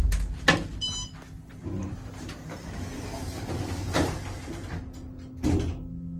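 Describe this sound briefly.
Sliding doors of an OTIS hydraulic elevator car closing.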